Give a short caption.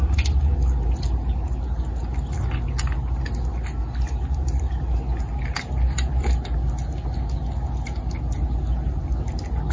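Cats eating from plates.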